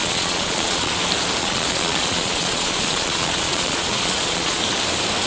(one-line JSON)
{"title": "The College of New Jersey, Pennington Road, Ewing Township, NJ, USA - Science Complex Water Fountain", "date": "2014-09-30 09:45:00", "description": "The fountain was dyed pink for breast cancer awareness", "latitude": "40.27", "longitude": "-74.78", "altitude": "44", "timezone": "America/New_York"}